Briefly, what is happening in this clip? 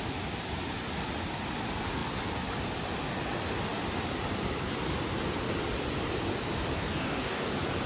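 Steady roar of Victoria Falls.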